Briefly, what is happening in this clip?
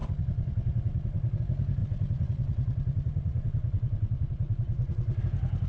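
Polaris RZR 1000 side-by-side's engine idling steadily.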